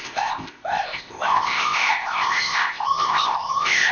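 Shrill, panicked screaming: a few short cries that rise and fall in pitch, turning into loud, almost unbroken screams about one and a half seconds in.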